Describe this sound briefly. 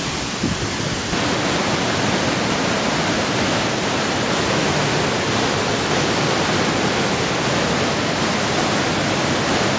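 A waterfall: water pouring and splashing onto rock in a steady, even rush.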